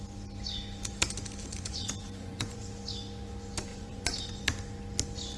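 Computer keyboard keys pressed one at a time: scattered sharp clicks about every half second to a second, over a faint steady electrical hum.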